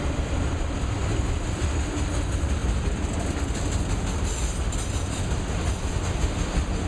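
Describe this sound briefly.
Autorack freight cars rolling past at close range: a steady, loud rumble of steel wheels on the rails, with clickety-clack from the wheels.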